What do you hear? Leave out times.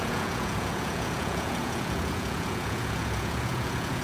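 Ambulance idling while its VB air suspension vents air.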